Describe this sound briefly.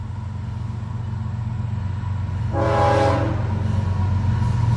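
Horn of a CSX GE ES44AC-H diesel freight locomotive sounding for a grade crossing.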